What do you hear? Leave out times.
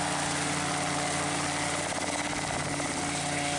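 RotorWay kit helicopter's piston engine and rotor running at flight power as it lifts off and climbs away: a loud, steady drone with a whine.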